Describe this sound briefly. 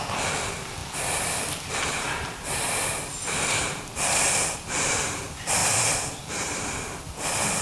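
A Kathak dancer's faint, quick, heavy breathing.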